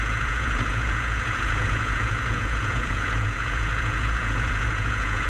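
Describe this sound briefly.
Engine of a Pou-du-Ciel (Flying Flea) light aircraft running steadily at an even speed as the plane taxis across grass, heard from a camera mounted on the airframe.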